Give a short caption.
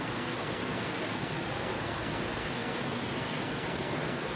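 Steady, unbroken rush of running water.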